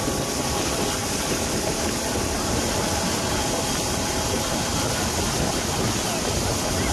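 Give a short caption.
Motorboat engine running steadily while towing at speed, mixed with the rush of water churning in the boat's wake.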